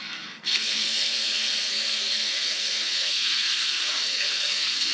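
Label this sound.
running tap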